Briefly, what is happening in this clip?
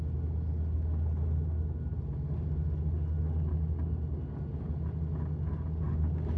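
Cabin noise of a high-wing turboprop airliner taking off: a loud, steady, deep drone of the engines and propellers, with rattles during the runway roll.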